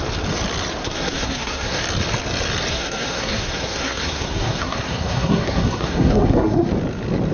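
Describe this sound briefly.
Road bicycle rolling along: a steady rush of riding noise with the ratcheting click of a freewheel hub while coasting.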